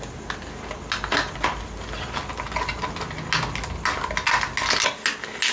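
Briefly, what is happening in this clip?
Small cardboard box being opened and a clear plastic case slid out of it.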